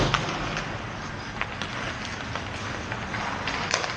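Ice hockey practice in an indoor rink: skate blades scraping on the ice under sharp knocks of sticks and pucks, the loudest just after the start and another near the end.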